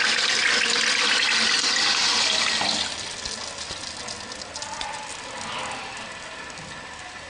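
1972 American Standard Washbrook urinal flushing through its Sloan flushometer: water rushes through the bowl, then fades out about three seconds in to a faint trickle.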